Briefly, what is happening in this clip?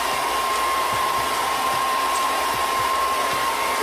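Pet hair dryer running steadily with a high whine, blowing a dog's coat dry.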